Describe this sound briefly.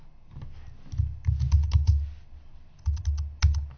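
Typing on a computer keyboard: keys clicking in short, irregular runs with pauses between, including presses of the backspace key.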